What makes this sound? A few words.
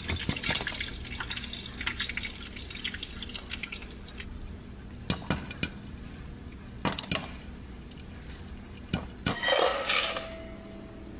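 popcorn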